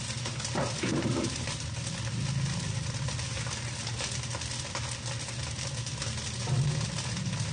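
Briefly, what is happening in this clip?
Rice frying in a large aluminium wok over a gas burner: a steady sizzle, with a few scattered clicks and knocks.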